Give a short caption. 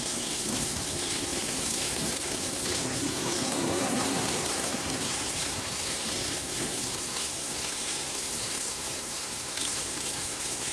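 Heavy rain falling steadily, with low rolls of thunder.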